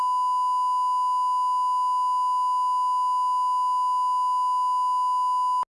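Steady test tone (line-up tone) that goes with broadcast colour bars: one unwavering pure beep at a single pitch, cutting off suddenly at the end.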